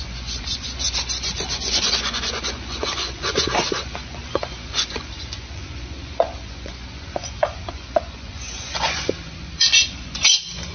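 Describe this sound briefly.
A cleaver cutting shark meat into steaks on a chopping board: rubbing and scraping of the blade through the flesh and of the meat being handled, with several sharp knocks on the board.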